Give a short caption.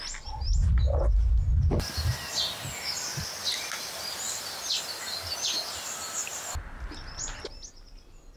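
Outdoor ambience: small birds chirping in quick repeated series.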